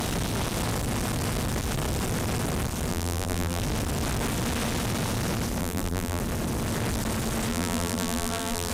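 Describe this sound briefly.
QAV400 quadcopter's motors and propellers running, heard loud from the camera riding on the craft, a steady hum mixed with rushing wind on the microphone.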